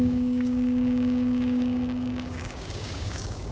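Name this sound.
tone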